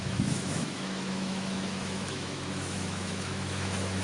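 A motor engine running steadily with a low, even hum, with brief irregular rustling about half a second in.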